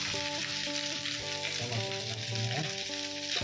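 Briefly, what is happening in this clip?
Metal spatula scraping through and knocking against a stainless steel wok as cooked rice is stir-fried in hot oil, with a steady sizzle underneath.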